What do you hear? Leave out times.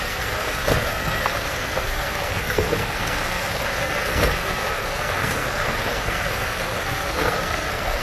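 Peppers, onions and freshly added yellow squash sautéing in olive oil in a steel pot: a steady sizzle with a few faint pops.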